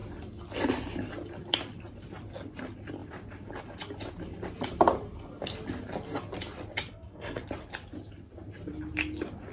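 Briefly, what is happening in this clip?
People chewing food with their mouths close to the microphone: irregular wet mouth clicks, smacks and occasional crunches, over a low steady hum.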